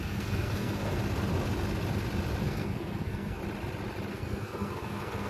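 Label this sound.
tractor engine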